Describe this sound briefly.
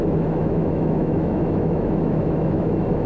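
Daher TBM 960 in flight: the steady drone of its Pratt & Whitney PT6E turboprop engine and five-blade propeller, heard in the cabin, with a constant low hum and no change in pitch or level.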